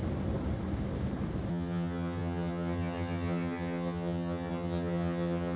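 Steady low outdoor background rumble with a few faint, scattered bird chirps, including a quick run of chirps about two and a half seconds in.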